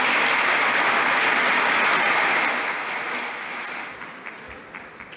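Audience applauding, with a steady high-pitched whine over the clapping that grows louder; both cut off suddenly about three and a half seconds in.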